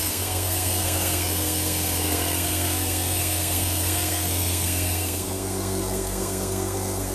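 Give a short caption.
Mains-powered electric machine humming steadily.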